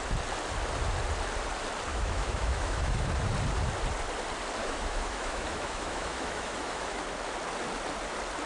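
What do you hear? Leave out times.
West Gallatin River flowing, a steady rush of moving water.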